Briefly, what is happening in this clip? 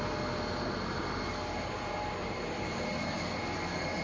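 Steady, loud running noise of an airliner being refueled from a fuel truck: the truck's pumping engine and the jet's auxiliary power unit drone on together, with a steady high whine over the top.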